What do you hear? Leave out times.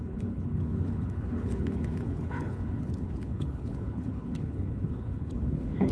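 Crisp crackles of lettuce leaves being torn and chewed over a steady low outdoor rumble.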